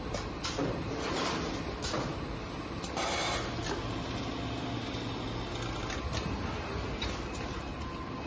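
Automatic pillowcase sewing machine line running: a steady mechanical clatter with scattered sharp clicks and knocks from its moving parts, and a short hiss about three seconds in.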